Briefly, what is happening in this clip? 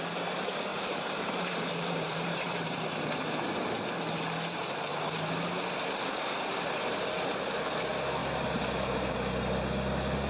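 UAZ-469 off-road engines revving up and down as the vehicles labour through deep mud and an ice-covered, water-filled track.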